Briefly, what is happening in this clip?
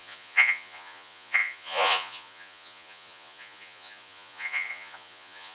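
Light scattered taps and clicks of sliced fruit being dropped into plastic popsicle molds and the molds being handled.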